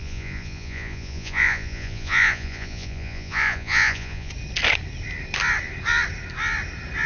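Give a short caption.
Birds calling over and over in runs of short calls.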